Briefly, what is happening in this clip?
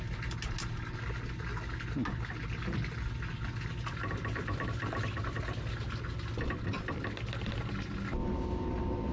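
Metal clicks and clinks of hand tools on a sailboat wheel's hub as the wheel is unbolted from the steering pedestal, over a steady low hum.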